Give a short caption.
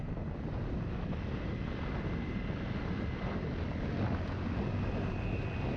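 Dirt bike engine running at riding speed along a trail, heard from a helmet-mounted camera.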